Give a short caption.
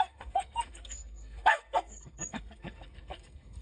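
A dog barking in a run of quick yaps.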